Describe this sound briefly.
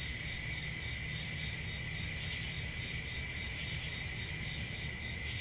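Crickets chirring steadily at night, a continuous high-pitched trill that does not change.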